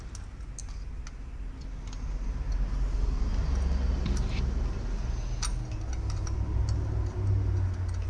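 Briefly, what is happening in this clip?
Scattered faint clicks and ticks of a probe and small tools being handled on a circuit board.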